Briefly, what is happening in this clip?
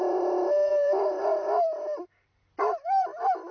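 Plott hound howling.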